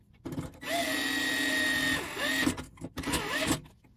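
Electric screwdriver driving in the screws that fasten a grounding plate: a brief spin, then a steady motor whine of about a second and a half that sags in pitch, and one more short run near the end.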